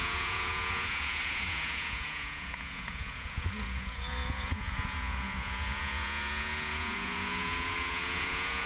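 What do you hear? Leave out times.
Racing go-kart engine heard from on board.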